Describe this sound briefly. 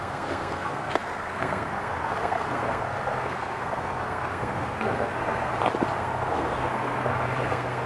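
Steady outdoor background noise: an even rush.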